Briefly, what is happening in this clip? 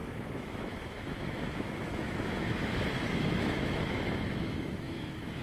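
Rush of wind over the microphone of a camera on a paraglider in flight.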